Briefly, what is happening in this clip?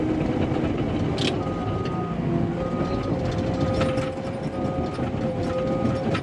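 Cat D5K LGP bulldozer's diesel engine running steadily under load, heard from inside the cab, with scattered knocks and clanks from the tracks and blade.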